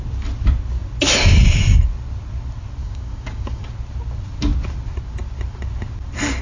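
Two cats pawing at each other through the gap under a door: light scratches and clicks of claws on the door and floor, with a louder scuffle and thump about one and a half seconds in and a shorter scrape near the end.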